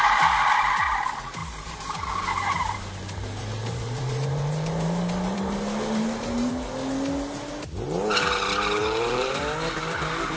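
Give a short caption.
BMW 7 Series sedan drifting on paving.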